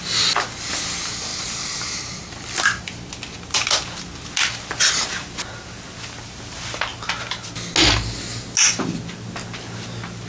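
Scattered light clicks and taps of small objects being picked up and handled, with a louder knock about eight seconds in and another just under a second later.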